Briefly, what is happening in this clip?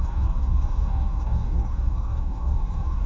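Carbureted Ford 351 (5.8 L) small-block V8 with a stage 1 cam, swapped into a BMW E34, idling steadily, heard from inside the cabin as a loud, low rumble.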